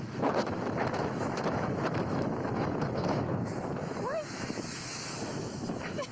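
Storm wind buffeting the microphone over heavy sea surf breaking against a concrete seawall, a steady loud rush with no let-up.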